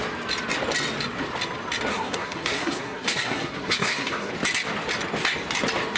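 Steel wheels of passenger coaches rolling past on the rails: a steady rumble with irregular clicks and knocks, and a few brief, faint wheel squeals.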